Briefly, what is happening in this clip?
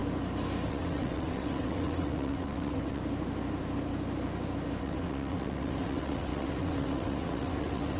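2008 VW Crafter's diesel engine idling, heard inside the cab as a steady hum and hiss.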